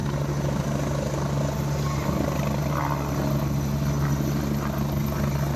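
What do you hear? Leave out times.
Helicopter hovering low over the helipad as it settles in to land, its rotor and turbine giving a loud, steady drone.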